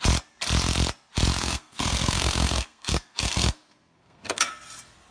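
Impact wrench fired in a string of short bursts, about seven in under four seconds, each a rapid hammering rattle. A brief squeak or scrape follows about a second later.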